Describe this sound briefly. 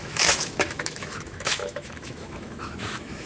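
Empty plastic water bottles clattering and crinkling as puppies bat, bite and push them across the floor: a run of irregular clicks and knocks.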